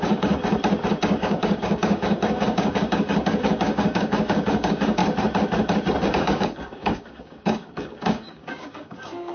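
Brother PE800 embroidery machine stitching at speed, its needle striking in a fast, even rhythm. About six and a half seconds in it slows to a few separate taps and goes quieter.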